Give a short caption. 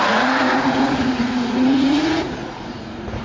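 Drift car's engine revving hard, its pitch climbing and dropping again and again as the car slides sideways, with screeching rear tyres spinning in smoke.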